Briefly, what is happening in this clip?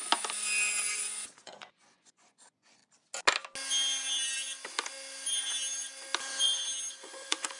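King radial arm saw running and cutting repeatedly into a wooden leg blank, leaving a row of closely spaced kerfs. The cutting comes in three long stretches.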